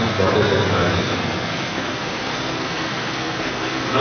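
A man's voice over a loudspeaker for about a second, then a pause filled by a steady, even hiss of background noise until the talk resumes at the very end.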